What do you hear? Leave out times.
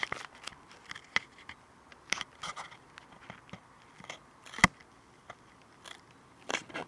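Close handling noise on the recording iPod nano as it is worked into the belly of a foam EasyStar RC plane: irregular clicks, scrapes and crackles.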